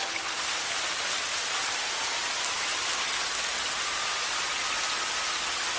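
Steady rain falling on a wet street, an even hiss. A faint tone slowly rises and falls behind it.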